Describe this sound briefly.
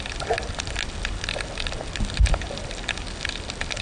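Underwater reef sound picked up by a GoPro in its housing: a steady scatter of sharp clicks and crackles, typical of snapping shrimp on a coral reef.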